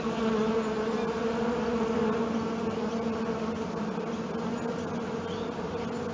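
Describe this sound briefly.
A honeybee buzzing steadily at close range, a continuous wingbeat hum that wavers slightly in pitch.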